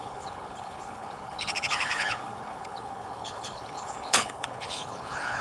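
A magpie's harsh rattling chatter about one and a half seconds in. Then a single sharp crack of an air rifle shot, the loudest sound, with a fainter knock just after it, and a short harsh call a second later.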